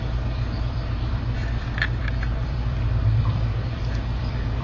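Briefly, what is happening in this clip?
Steady low mechanical hum.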